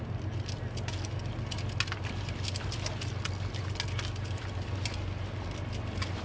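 Boat motor running steadily with a low, constant hum, with scattered light clicks and knocks over it.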